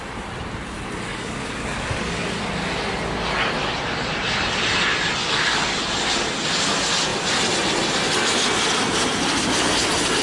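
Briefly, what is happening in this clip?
Hawker 800XP business jet's twin Honeywell TFE731 turbofans growing louder as it comes in low to land.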